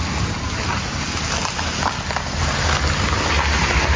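Street traffic: a motor vehicle driving past with a low engine rumble and tyre hiss, growing louder through the second half.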